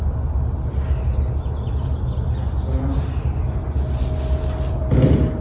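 Steady low outdoor background rumble, with a brief louder handling noise about five seconds in.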